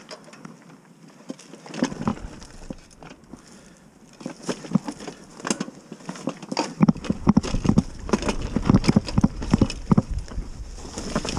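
Mountain bike clattering down a rough downhill trail: a rapid, irregular stream of knocks and rattles from tyres and frame over rocky ground. It grows denser and louder with a low rumble from about seven seconds in.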